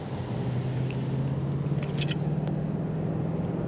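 Road traffic on a nearby highway: a steady hum of passing vehicles with a low engine drone, plus a couple of faint clicks about two seconds in.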